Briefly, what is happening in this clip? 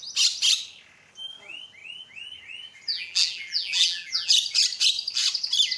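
Javan myna singing.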